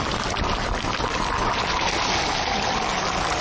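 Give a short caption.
Steady noise of bubbling, pouring water with small splashes and drips throughout.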